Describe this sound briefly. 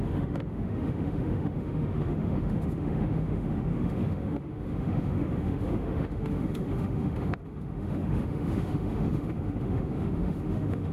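Airliner cabin noise during the descent to landing.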